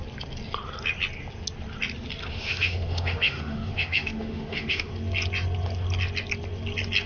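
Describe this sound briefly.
A puppy lapping milk from a shallow lid.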